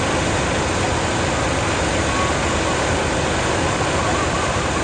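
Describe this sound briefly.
Idling diesel engines of parked decorated trucks, a steady low rumble with no change in pitch or level.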